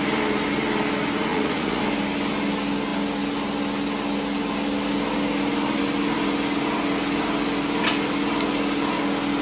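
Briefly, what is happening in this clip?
CNC wire straightening machine running with a steady motor hum.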